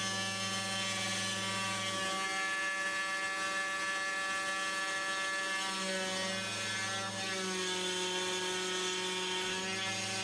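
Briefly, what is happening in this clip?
Creality CR-10 converted into a PCB mill, running: a small spindle motor turns the bit cutting into the copper-clad board.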